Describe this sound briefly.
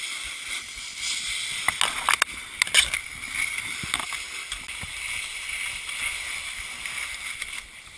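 Skis sliding and scraping over packed snow, a steady hiss.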